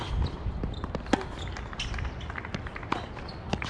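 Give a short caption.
Tennis ball being struck by rackets and bouncing on a hard court during play.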